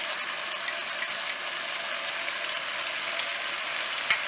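Cauliflower and potato pieces frying in oil in a non-stick pan with ground spices: a steady sizzle, with a wooden spatula clicking and scraping against the pan now and then, the loudest knocks near the end.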